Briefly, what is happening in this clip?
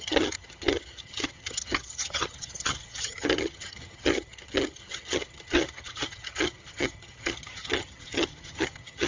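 Hard clear ice being bitten and crunched between the teeth.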